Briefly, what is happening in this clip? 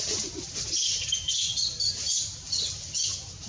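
Small birds chirping.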